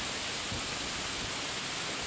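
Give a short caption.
Heavy rain pouring down in a torrential downpour, a dense, steady rush of rain on the ground and nearby surfaces.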